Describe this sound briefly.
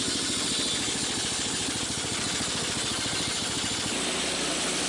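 Homemade bandsaw mill's 9.5 hp snowblower engine running steadily while the band blade cuts through a poplar log.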